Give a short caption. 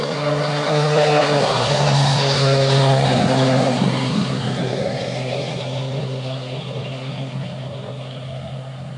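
Radio-controlled aerobatic model biplane's engine and propeller running in flight, one steady engine note whose pitch rises and falls as the plane manoeuvres and passes.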